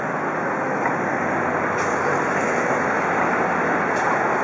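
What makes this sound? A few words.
ambient noise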